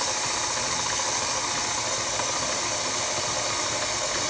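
Stand mixer motor running steadily, its dough hook working milk into flour and eggs at the start of a sweet bread dough.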